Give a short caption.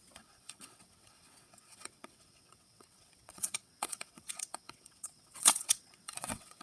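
A cardboard box and its plastic insert handled and opened by hand: papery rustling, scraping and small clicks and taps in irregular bursts, louder a few times.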